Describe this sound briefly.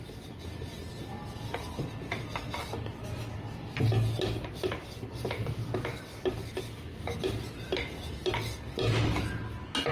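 Wooden rolling pin rolling out puran poli dough.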